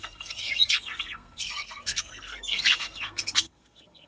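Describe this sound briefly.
Budgerigars chirping and chattering.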